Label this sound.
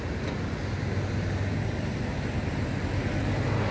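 vehicle engine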